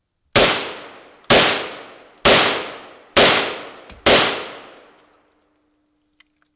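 Five gunshots from a semi-automatic AK-style gun fired in steady succession, about one a second, each followed by a long echoing tail that dies away.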